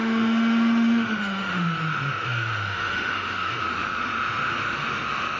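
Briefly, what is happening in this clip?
Stage 1 remapped turbocharged Vauxhall Astra revving up under load on a rolling-road dyno.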